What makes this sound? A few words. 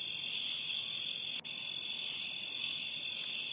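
cricket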